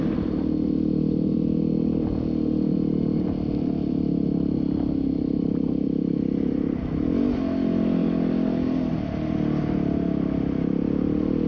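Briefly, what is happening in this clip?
Yamaha WR250R's single-cylinder four-stroke engine running on the move.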